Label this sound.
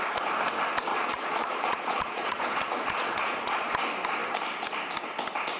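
applause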